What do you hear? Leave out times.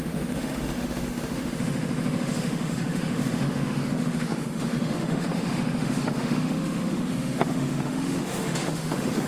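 Touring motorcycle engine and exhaust while riding, the note stepping up and down as it speeds up and slows, with wind buffeting the microphone.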